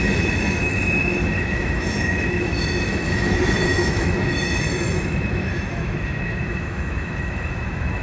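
Freight train wheels squealing on a curve as covered hopper cars roll over a bridge: a steady high-pitched squeal with a second, lower squeal tone over the low rumble of the cars. The squeal thins and the sound drops a little about five and a half seconds in, as the last cars pass.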